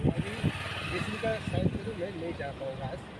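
Talking inside a moving car, over the steady low noise of the engine and road in the cabin.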